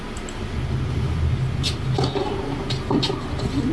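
A single sharp knock about two seconds in, the loudest sound, followed by a fainter click about a second later, over a low steady hum.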